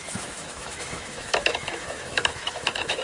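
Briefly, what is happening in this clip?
Fishing reel being cranked in short spells, its gears clicking, as a crucian carp is wound in on a float rod.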